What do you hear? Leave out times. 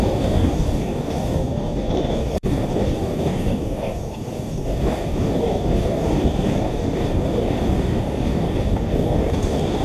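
Wind buffeting the microphone of a bike-mounted action camera, mixed with tyres rolling and rattling over a dirt mountain bike trail during a fast downhill descent.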